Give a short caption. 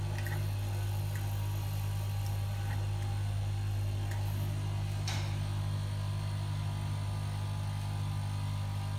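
Nylon cable tie machine running with a steady low hum.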